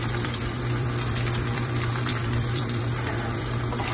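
Fish frying in hot oil in a pan: a steady sizzle.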